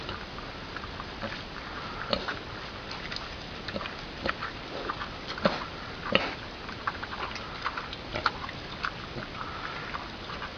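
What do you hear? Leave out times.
Kunekune pig eating potato and cabbage scraps: irregular crunching and chewing clicks, with a few louder crunches.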